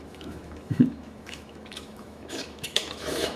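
Close-up eating sounds: wet mouth noises and biting into braised pork feet, with a few sharp clicks and a short hissy, slurping stretch near the end.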